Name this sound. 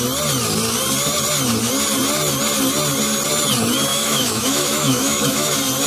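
electric drill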